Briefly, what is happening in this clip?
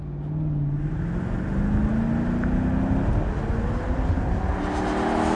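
2006 Ford GT's 5.4-litre supercharged V8 accelerating, its revs rising and falling several times as it grows louder.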